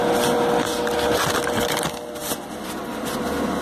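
Handling noise from the recording device being grabbed and moved: a string of knocks and clicks over the first two seconds, then a quieter steady hiss.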